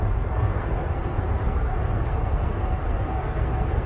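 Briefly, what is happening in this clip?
A three-car diesel railcar train (Tosa Kuroshio 9640 and JR Shikoku 1000 series units) approaching on the track.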